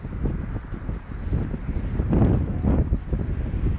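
Wind buffeting the camera microphone in an uneven low rumble, louder for a moment about two and a half seconds in.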